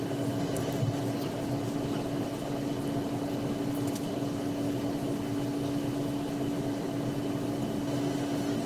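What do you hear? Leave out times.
Airliner cabin noise while taxiing after landing.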